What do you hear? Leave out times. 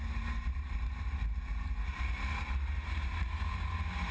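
Street stock race car engine heard from inside the cockpit under a heavy, steady low rumble.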